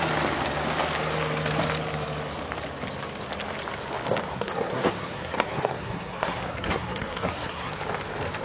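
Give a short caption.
Mercedes GLE SUV rolling slowly over a rough gravel and stone track: tyres crunching on loose stones.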